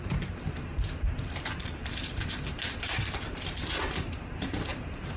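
Foil wrapper of a trading card pack being torn open and crinkled: a run of crackling rustles, loudest about three seconds in.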